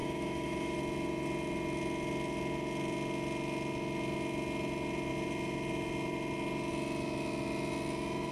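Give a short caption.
A river boat's engine running steadily, a constant hum on several fixed pitches that does not change in speed.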